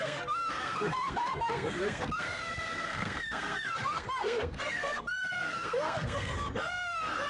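A young woman screaming in fright again and again, long high wavering screams, with a man laughing beside her and wind rushing past, on a slingshot bungee ride.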